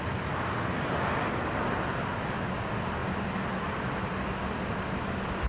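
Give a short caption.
Steady low hum of idling vehicle engines over a continuous background of road noise.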